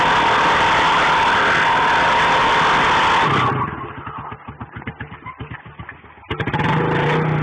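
Royal Enfield Bullet single-cylinder engine held at high revs, with a steady screech from the rear tyre as the bike spins on the asphalt. About three and a half seconds in, the revs drop to an uneven, thumping low-speed run. The engine revs up again briefly near the end.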